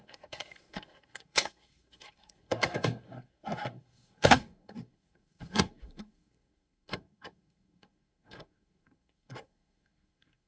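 Irregular clicking and tapping of a computer keyboard and mouse, a dozen or more sharp clicks that thin out in the second half and stop shortly before the end.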